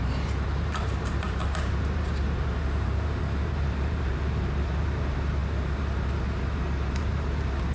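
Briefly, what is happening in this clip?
A steady low hum.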